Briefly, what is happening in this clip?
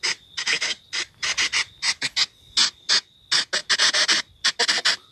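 Spirit box app on a smartphone sweeping through radio frequencies, playing rapid, choppy bursts of static and broken radio fragments through the phone's speaker, with a thin steady high tone behind them.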